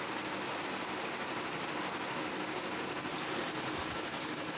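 Crickets chirping steadily: a constant high-pitched trill that pulses several times a second, over a soft background hiss.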